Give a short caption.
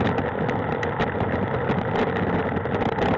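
Engine of a slow-moving road vehicle running with a steady low hum.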